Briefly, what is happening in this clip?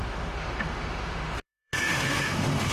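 A diesel-powered track maintenance machine with a rotating side broom passes close, engine running and broom sweeping.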